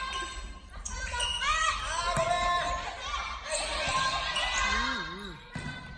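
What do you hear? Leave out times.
Volleyball rally: several sharp hits of the ball off hands and forearms and off the wooden floor, with players' shouts and calls ringing through a large gym.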